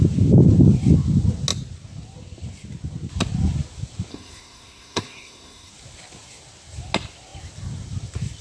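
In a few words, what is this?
hoe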